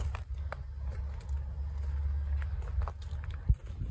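Footsteps on a gravel and dirt lot, heard as scattered short crunches, over a steady low rumble.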